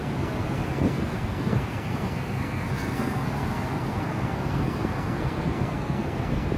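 Steady low vehicle and traffic noise with wind rumbling on the microphone.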